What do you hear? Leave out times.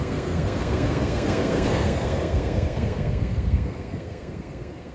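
Ocean surf: a steady wash of waves with two broad swells as sets break.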